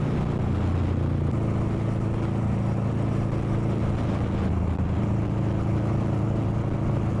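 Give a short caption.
Motorcycle engine running steadily at cruising speed, under a constant rush of wind and road noise.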